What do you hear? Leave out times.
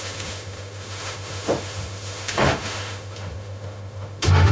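Cling film rustling and small clicks as meat trays are wrapped on a stainless steel hand wrapper.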